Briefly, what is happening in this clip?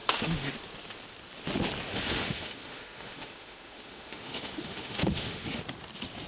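Leafy branches of a cut young tree rustling and swishing as it is pulled over.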